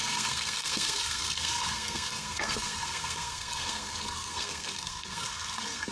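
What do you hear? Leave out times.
Taro root slices frying in oil in a large aluminium pot, with a steady sizzle as a wooden spatula stirs and scrapes them. They are being fried to cook off their sliminess.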